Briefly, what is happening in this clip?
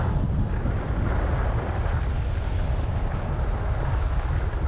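Wind buffeting the microphone while skiing downhill, a steady low rumble.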